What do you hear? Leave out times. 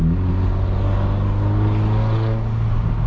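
BMW 118i with a straight-piped exhaust (back box and resonator deleted) driving, heard from inside the cabin with the windows down.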